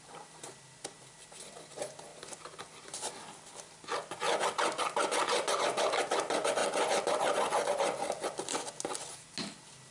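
Rapid back-and-forth rubbing or scraping on cardboard, several strokes a second for about five seconds, starting about three and a half seconds in, then a single tap.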